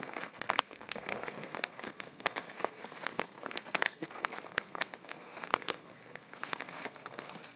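Folded origami paper crinkling and crackling faintly as hands tuck the flaps of a paper star, with sharp little crackles at irregular moments.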